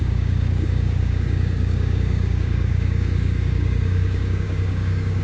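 A motor running steadily, a constant low-pitched hum.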